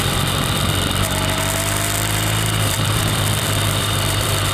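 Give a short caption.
Motorcycle engine running steadily on the move, with wind and road noise on the camera.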